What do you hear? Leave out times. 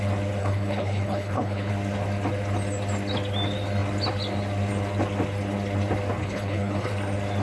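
Hoover Dynamic Next front-loading washing machine tumbling a load in its main wash: the drum motor gives a steady hum while water sloshes and the laundry knocks softly as it turns.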